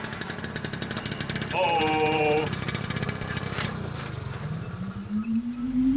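Small motor scooter engine running with a fast, buzzy putter, with a loud horn-like beep of just under a second about one and a half seconds in. Near the end a whine rises steadily in pitch.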